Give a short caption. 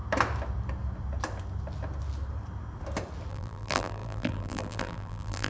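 The old starter motor of a 2014 Dodge Dart 2.4 being wiggled and pulled free from the engine: about half a dozen separate metal clunks and scrapes over a steady low hum.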